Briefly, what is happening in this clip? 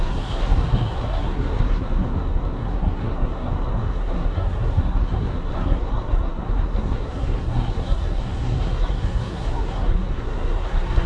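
Steady low rumble of a vehicle on the move through city streets: engine, tyre and road noise with some wind on the microphone.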